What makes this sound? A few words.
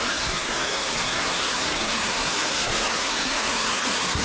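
creek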